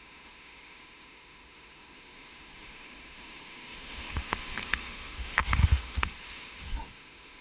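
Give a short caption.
Whitewater rushing around a kayak running a river rapid, with paddle strokes in the water.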